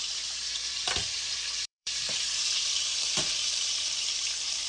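Chicken wings deep-frying in a pot of hot oil: a steady crackling sizzle, with a couple of light knocks about one and three and a half seconds in. The sound cuts out for a moment just before two seconds in.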